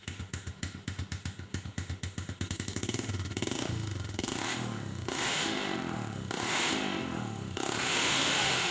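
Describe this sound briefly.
Small motorcycle engine running through a cheap exhaust that has been hollowed out ('bobok knalpot') for a louder, crisper ('garing') note.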